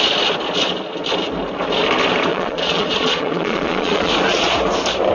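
Proton-M rocket's engines making a loud, rough, crackling rush of noise that dips briefly about a second in.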